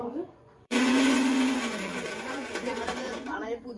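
Electric mixer grinder running: it starts abruptly about a second in, loud and whirring with a steady low hum, then the motor pitch drops and the sound dies away near the end.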